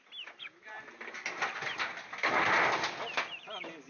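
Chickens calling with short, falling notes, and a loud burst of rustling noise about two and a half seconds in.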